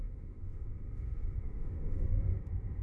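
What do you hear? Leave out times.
Maruti Suzuki S-Cross engine heard from inside the cabin as the car pulls away and picks up speed.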